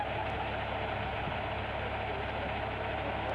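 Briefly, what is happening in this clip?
Kenworth semi-truck's diesel engine idling steadily, a constant low rumble with a steady tone running over it.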